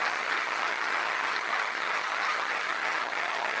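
Stadium crowd applauding and cheering a goal, a steady dense clatter of clapping. Near the end a single held tone comes in over it.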